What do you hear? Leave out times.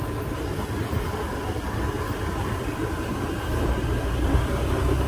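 Steady low rumble of a moving vehicle's engine with road and wind noise, heard from on board as it travels along a paved road.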